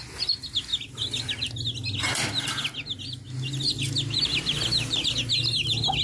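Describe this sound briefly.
Young chicks peeping nonstop, many short high chirps overlapping.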